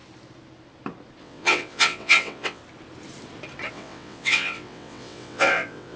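Metal utensil clanging against metal cookware at a street food stall: about seven sharp, ringing clanks in an uneven run, the loudest in the middle and one near the end.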